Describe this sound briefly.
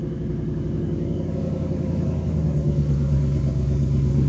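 Whipple-supercharged Ford F-150 V8, freshly installed, idling steadily just after its first start while its oil pressure builds.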